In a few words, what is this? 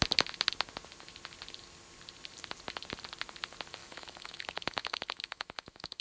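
bat detector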